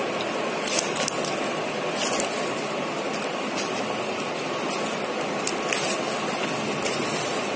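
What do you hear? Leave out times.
Plastic craft-wire strands rustling and clicking against each other as hands pull a woven piece tight: a few scattered clicks over a steady hiss.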